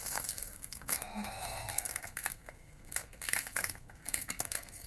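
Clear cellophane wrap being torn and peeled off a cardboard fragrance box, crinkling and crackling irregularly.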